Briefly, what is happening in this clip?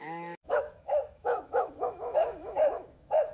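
A lamb bleats loudly.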